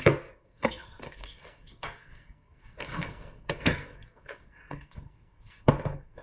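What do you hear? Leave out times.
Partly filled plastic water bottles knocking and thudding on a tabletop as they are flipped, landed and set upright, with a book laid on top of them. A series of sharp knocks.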